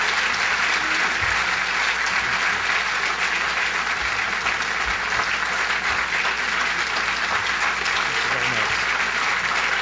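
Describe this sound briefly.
Audience applauding, a dense, steady clapping that starts at once and keeps up without fading.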